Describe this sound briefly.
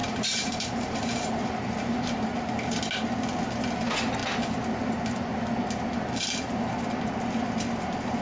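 Small dishes and a spatula clinking and scraping against a stainless steel pot as sauce ingredients are tipped in.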